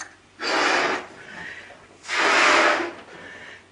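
A person blowing up a rubber balloon by mouth: two long puffs of air blown into it, the second about a second and a half after the first, with a quieter breath between.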